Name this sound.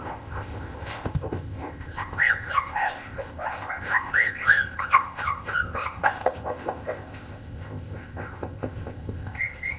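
puppy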